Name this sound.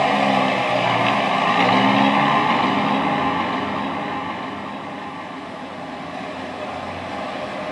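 vehicle engine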